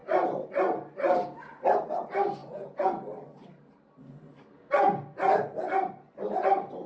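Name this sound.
dog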